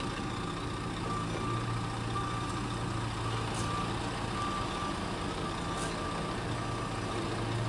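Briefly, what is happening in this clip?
Heavy diesel machinery running steadily, a truck and excavator engine hum.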